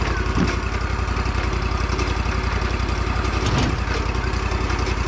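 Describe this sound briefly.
Wood-Mizer LT40 portable sawmill's engine running steadily.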